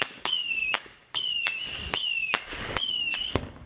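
Whistling firework going off again and again: a run of shrill whistles, each about half a second and dipping slightly in pitch, with sharp cracks between them, roughly two a second.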